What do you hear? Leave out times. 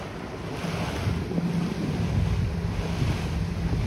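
Wind buffeting the microphone in repeated gusts over the steady drone of a boat engine running at trolling speed, with sea water washing past.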